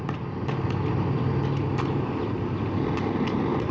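Handheld gas blowtorch burning steadily as it preheats aluminium being stick-welded, with scattered sharp crackles.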